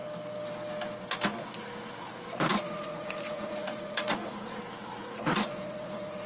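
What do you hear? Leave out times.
SANYO MPT-C10 printer printing a graphic line by line.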